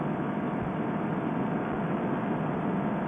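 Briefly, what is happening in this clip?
Paramotor trike's two-stroke engine and propeller running steadily in flight, a constant drone mixed with wind rush.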